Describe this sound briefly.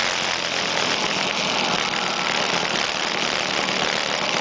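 Small two-stroke scooter engines running in a group ride. The pitch rises and falls several times as they accelerate and change gear, over constant wind and road noise.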